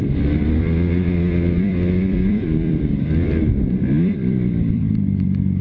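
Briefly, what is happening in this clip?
Motocross bike's engine being raced hard.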